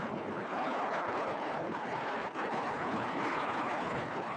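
Jet airliner passing on its landing approach: a steady rush of jet engine noise that swells a little about a second in.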